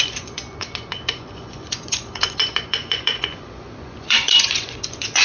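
Measuring spoon and spice jar clicking and tapping as dried herbs are spooned out, in a string of short light clicks, with a few louder brief rattles near the end.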